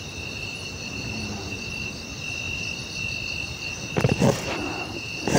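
Crickets chirring faintly and steadily, with two brief soft knocks about four and five and a half seconds in.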